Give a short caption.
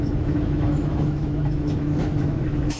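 Inside the cab of a 1967 St. Louis Car Silverliner III electric railcar running at speed: a steady hum and rumble with occasional sharp clicks.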